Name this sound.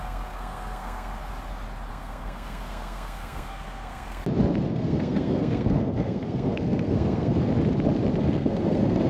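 wind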